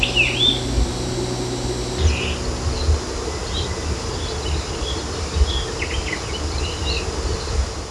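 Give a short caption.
Small birds chirping in short, scattered calls over a low, uneven outdoor rumble.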